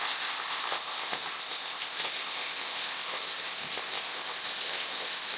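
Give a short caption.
Lamb chops sizzling steadily in hot oil in a nonstick frying pan over high heat, the sizzle swelling slightly as the chops are turned onto their raw sides. Scattered light clicks and taps come from the metal tongs turning them.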